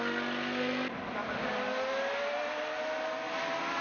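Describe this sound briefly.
Race cars' engines accelerating uphill one after the other.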